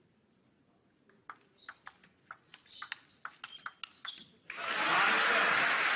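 A table tennis rally: the plastic ball ticking quickly and irregularly off the bats and table for about three seconds. About four and a half seconds in, loud crowd applause starts and is the loudest sound.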